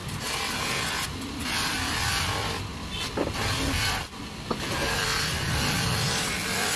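Cloth buffing wheel on a pedestal buffing machine polishing a stainless steel door-stopper tube: a steady rushing rub of metal against the spinning wheel, broken by a few brief dips.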